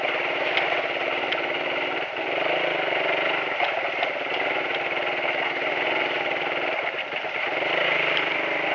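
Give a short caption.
Motorcycle engine running steadily while riding over a rough rocky road, with occasional knocks and rattles from the bumps.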